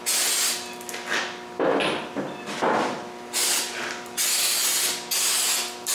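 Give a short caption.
Aerosol cleaner spray can fired in a string of short hissing bursts, with a couple of duller rubbing sounds in between. The solvent is degreasing oily residue off the engine block's rear face before sealer goes on.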